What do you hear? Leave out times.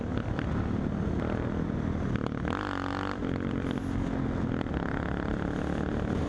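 Motorcycle engines running while riding in a large group, heard on board with the rider's own engine close by. The revs rise and fall, and a steady rush of wind noise runs underneath.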